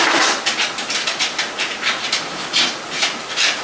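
A fluffy makeup brush swept over the cheek: soft brushing strokes against skin. The first stroke is the longest and loudest, and lighter strokes follow roughly every third of a second.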